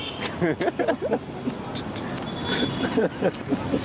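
A man's voice in short, quiet fragments over a steady background rumble that slowly grows louder.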